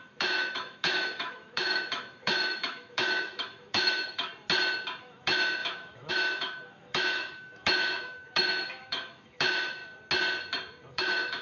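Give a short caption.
A metal lathe running steadily, a constant mechanical noise with a hum of several tones.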